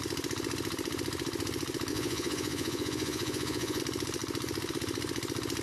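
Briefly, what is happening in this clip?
Small engine-driven water pump running steadily at a constant speed, with water gushing from its outlet pipes.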